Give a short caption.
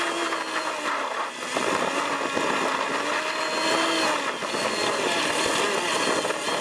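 Off-road vehicle's engine and cabin noise on a rough stony track, played sped up, so the engine sounds high-pitched like a power tool, its revs rising and falling over and over.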